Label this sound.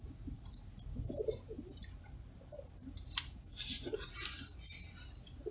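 pigeon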